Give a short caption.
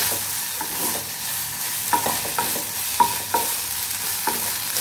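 Vegetables and paneer sizzling in a non-stick kadai as a spatula stirs and tosses them, with a steady frying hiss and irregular light knocks and scrapes of the spatula against the pan.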